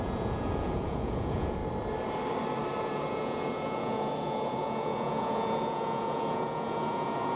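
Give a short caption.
3D-printed model gas turbine jet engine running steadily: a loud rushing roar with a high whine that drifts slightly in pitch.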